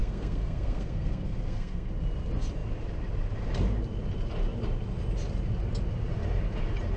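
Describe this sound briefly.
Semi truck's diesel engine running, heard from inside the cab along with road rumble as the truck drives and turns.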